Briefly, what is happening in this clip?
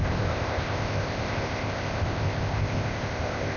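Wind rumbling on the microphone over the steady wash of surf on a beach.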